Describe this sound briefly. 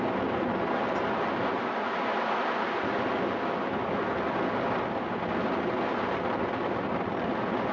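Steady loud rush of airflow buffeting the microphone of a camera mounted on a hang glider in flight.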